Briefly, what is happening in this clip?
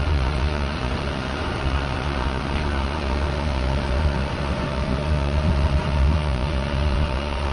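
Utility bucket truck's engine idling steadily.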